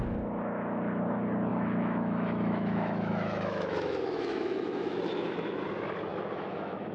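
Propeller aircraft engine droning steadily. Its pitch sinks about halfway through and then climbs again as the sound slowly fades. A deep rumble fades out about half a second in.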